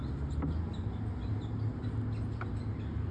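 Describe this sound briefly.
A few sharp clinks, as if from the monkey climbing on the wire-mesh enclosure.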